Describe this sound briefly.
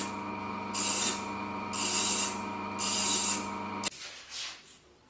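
Small wood lathe running at its lowest speed while a hand-held female thread chaser scrapes internal threads into apricot wood: one long continuous cut.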